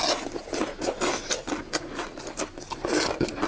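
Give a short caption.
Chewing close to the microphone, as in a mukbang eating show: a steady run of small crunchy, wet mouth clicks, with a few louder crunches.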